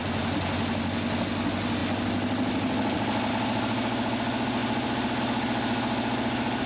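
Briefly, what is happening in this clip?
A vehicle engine idling steadily.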